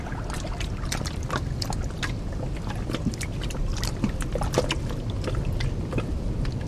Šlavantai, Lithuania - Water under tree roots by the lakeside
Tiny waves crashing against tree roots on the shore of lake Šlavantas. Recorded with Olympus LS-10.